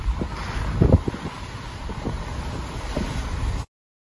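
Wind buffeting the microphone: a steady low rumble with a few sharper thumps, cutting off suddenly near the end.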